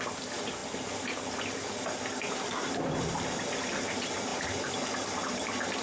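Beef curry gravy simmering in a karahi on a gas burner: a low bubbling with scattered small pops. About two and a half seconds in, one short knock of the wooden spatula against the pan.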